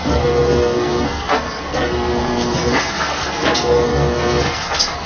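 Old top-loading washing machine agitating a load of bedding in water. The motor hums in short runs of about a second, stopping and starting again, with water sloshing and splashing roughly every two seconds.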